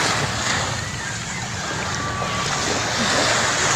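Steady wash of small waves on a sandy beach, mixed with wind on the microphone.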